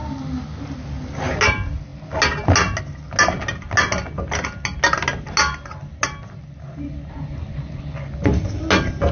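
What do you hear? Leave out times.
A metal utensil knocking, scraping and clinking against a cooking pot while a pork roast is turned in it, in scattered clusters of sharp clicks.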